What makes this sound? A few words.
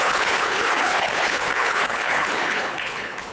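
audience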